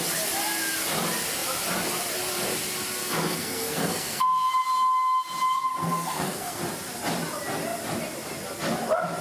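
Small steam tank locomotive hissing steam from its open cylinder drain cocks, then one steam whistle blast of nearly two seconds about four and a half seconds in, as the engine sets off.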